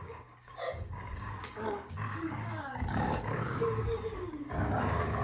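Dogs play-growling while tugging at a rubber ring toy, with low, steady growls that pause briefly about half a second in.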